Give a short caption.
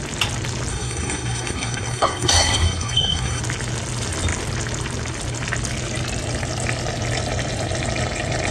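Pot of rice and chicken gizzards simmering in broth, a steady bubbling hiss.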